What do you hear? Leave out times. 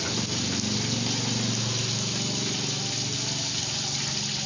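Food frying in hot oil in an aluminium wok, a steady sizzle.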